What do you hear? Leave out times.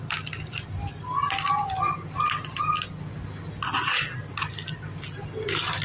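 A metal spoon mashing and stirring banana, rice and porridge in a small plastic bowl: faint, irregular soft scrapes and squelches, with occasional clicks of the spoon against the bowl.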